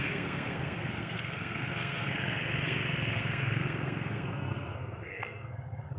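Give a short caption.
A motor vehicle going by.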